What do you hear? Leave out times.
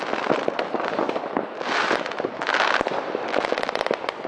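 New Year's Eve fireworks going off all around.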